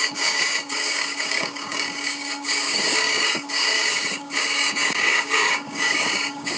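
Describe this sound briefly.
Wood lathe running with a steady hum while a hand-held turning tool cuts the spinning glued-up blank of coloured wood panels.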